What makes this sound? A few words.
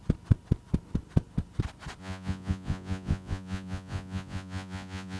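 sieve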